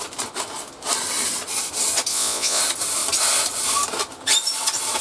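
A hand saw cutting through a rigid foam pipe-insulation section in back-and-forth strokes, a hissing rasp that starts about a second in and rises and falls with each stroke.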